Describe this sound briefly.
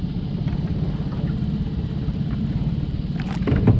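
Boat motor idling steadily, with a few sharp knocks while a long shrimping pole is jabbed down into the creek bottom from the boat.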